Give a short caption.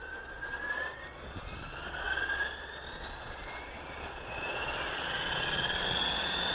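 Align T-Rex 600 flybarless RC helicopter spooling up.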